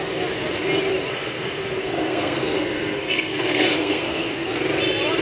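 Busy street traffic: motorcycle and auto-rickshaw engines running close by, growing slightly louder, with background voices of people in the street.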